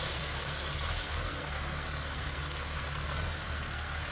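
Diesel engine of a tipper truck running steadily while its bed is raised to dump a load of sand, cutting in suddenly after silence.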